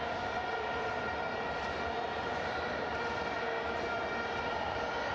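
Stadium crowd with a steady, unbroken drone of many vuvuzelas: several held horn notes sounding together without a break.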